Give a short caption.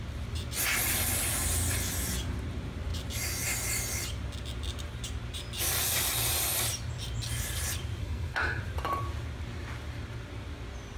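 Aerosol carburetor cleaner sprayed onto a small carburetor part to clean out water corrosion and dried ethanol sediment.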